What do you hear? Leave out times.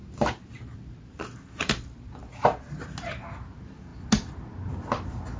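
Tarot cards being shuffled by hand.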